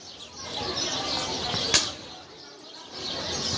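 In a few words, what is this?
chess pieces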